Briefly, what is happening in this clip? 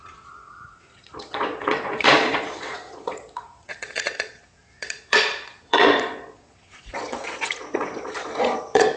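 Wooden spoon scooping stew out of a pressure cooker pot onto a ceramic plate: irregular knocks and scrapes of the spoon against the metal pot and the plate.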